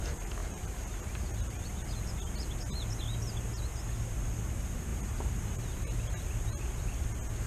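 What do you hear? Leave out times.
Outdoor ambience.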